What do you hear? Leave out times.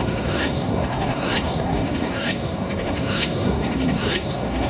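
Tsukutsukuboushi cicada (Meimuna opalifera) singing.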